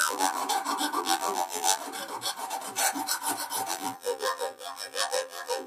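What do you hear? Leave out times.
Hand file rasping over the rusty steel arm of an old balance scale, taking off sharp edges.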